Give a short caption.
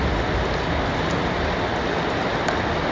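Steady rain falling.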